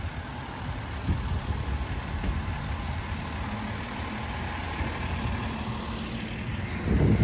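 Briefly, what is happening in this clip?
City street traffic.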